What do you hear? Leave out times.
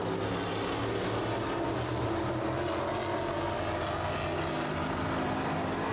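A pack of dirt-track race cars running laps, several engines revving up and down together.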